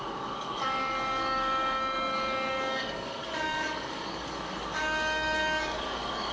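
Class 22 diesel locomotive sound file on a DCC sound decoder, played through the model's small speaker: the horn sounds a long blast about a second in, then two shorter blasts, over the continuous diesel engine sound.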